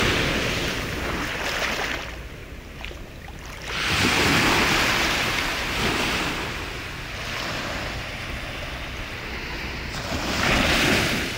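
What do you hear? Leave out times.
Sea waves breaking and washing in.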